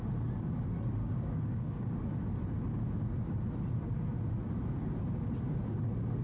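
Cabin noise of a Boeing 737-800 rolling fast down the runway just after landing, heard from a window seat over the wing: a steady, heavy low rumble of engines, wheels on the runway and airflow.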